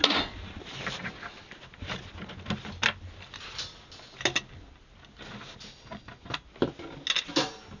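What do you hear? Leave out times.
Irregular clicks and knocks of a folding camp table's metal rails and legs and its wooden top being folded up and handled.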